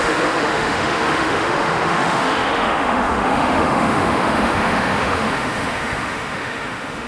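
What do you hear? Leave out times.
Road traffic: cars driving past one after another, each one swelling and fading.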